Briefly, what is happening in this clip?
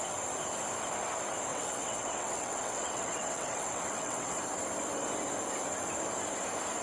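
Insects droning steadily at a high, shrill pitch, in two even bands.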